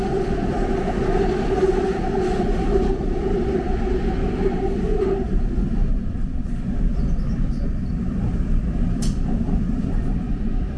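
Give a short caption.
Seoul Line 2 subway train running, heard from inside the car: a steady rumble of wheels on rail with a droning hum.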